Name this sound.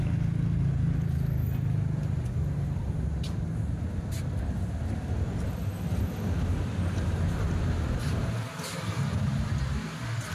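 motorcycle engine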